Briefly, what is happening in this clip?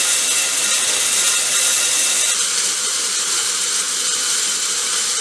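Almond hulling machine running while freshly harvested almonds are shovelled into its metal hopper: a loud, steady, dense rushing clatter of nuts and hulls.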